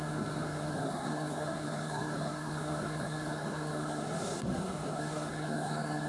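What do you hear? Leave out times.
A vehicle engine idling with a steady, unchanging hum.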